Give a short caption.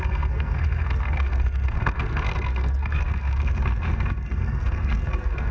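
ATV engine running under way on a rough dirt trail, a steady low rumble whose pitch rises and falls as the throttle changes.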